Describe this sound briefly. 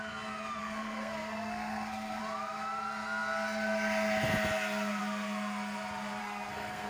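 Siren wails rising and falling over and over, several overlapping, over street noise.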